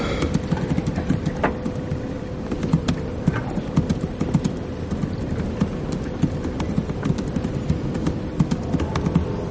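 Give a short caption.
Irregular footsteps and small knocks on a wooden stage floor as people move slowly about, over a steady hum and room noise.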